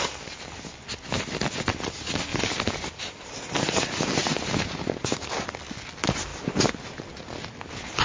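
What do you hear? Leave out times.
Disposable-gloved hands and tweezers working right against the microphone: irregular scratchy rubbing and small clicks.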